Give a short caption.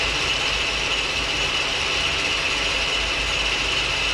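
Clausing metal lathe starting up and running steadily, its motor and gear train humming with the threading lead screw engaged.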